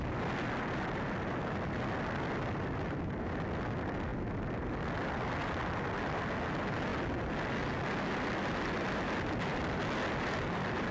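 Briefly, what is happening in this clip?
Steady, loud rush of air over the onboard camera's microphone as a Masterline Preacherman RC glider flies.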